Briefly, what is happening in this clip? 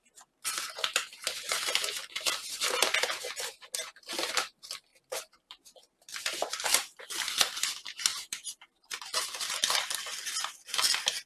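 Origami paper being folded and shaped by hand: crinkling and rustling with sharp crackles as the paper is creased and pinched. The sound comes in irregular spurts with short gaps.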